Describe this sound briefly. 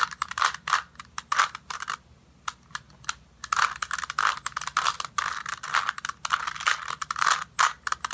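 Rubik's cube being turned rapidly by hand: quick runs of plastic clicking and clacking as the layers twist.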